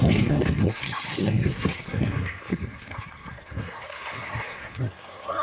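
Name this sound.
water splashing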